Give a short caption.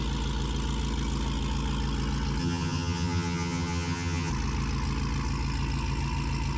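Car engine running steadily, a low, even drone that holds the same pitch.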